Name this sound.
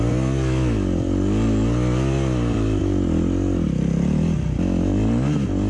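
dirt bike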